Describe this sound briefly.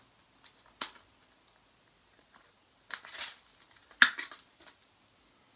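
Plastic spice containers being handled.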